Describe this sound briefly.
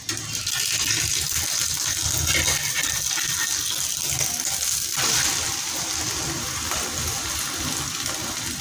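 Egg-topped flatbread sizzling on a stone-coated griddle pan, with a few sharp taps and scrapes of a slotted metal spatula as it is turned.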